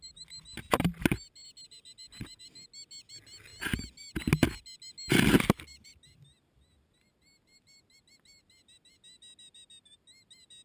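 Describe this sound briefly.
Killdeer giving a long series of rapid, high, repeated alarm notes, the defence call of a bird guarding its nest from cattle.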